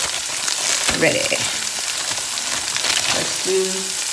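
Oil sizzling steadily in a hot cast-iron skillet.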